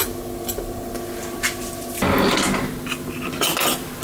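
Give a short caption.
Kitchen handling sounds.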